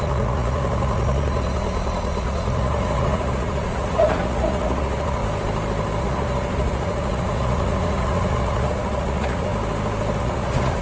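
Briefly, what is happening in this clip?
Diesel engine of a JCB backhoe loader running while it digs with its backhoe arm, the engine note shifting as the hydraulics take load, with a tractor's diesel idling alongside.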